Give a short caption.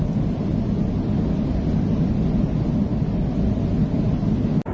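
Steady low rumbling roar of Mount Etna's lava fountain and ash eruption.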